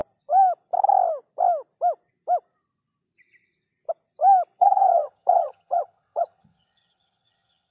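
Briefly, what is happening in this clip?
Spotted dove cooing: phrases of several short, soft coo notes in quick succession.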